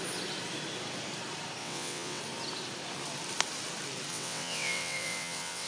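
Steady outdoor background noise with faint high chirps repeating about once a second. A single sharp click comes about three and a half seconds in, and a short falling whistled call about four and a half seconds in.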